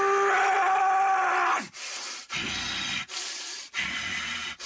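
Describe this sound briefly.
A man's vocal efforts recorded for ADR: a sharp breath.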